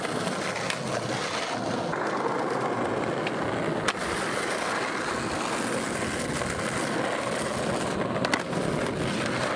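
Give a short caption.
Skateboard wheels rolling steadily over rough tarmac.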